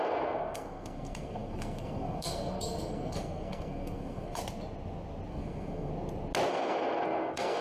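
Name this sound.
revolver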